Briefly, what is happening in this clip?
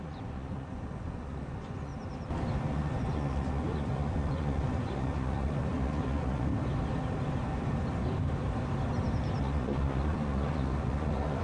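Outdoor ambience with a vehicle passing close by.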